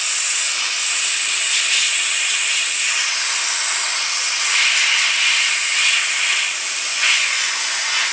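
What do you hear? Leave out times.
Handheld sandblasting gun running on compressed air, blasting abrasive grit against a car fender's flange: a loud, continuous hiss of air and grit. The gritty rasp swells at moments as the gun is moved over the metal.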